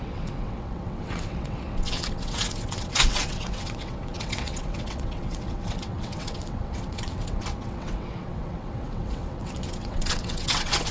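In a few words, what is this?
card pack wrapper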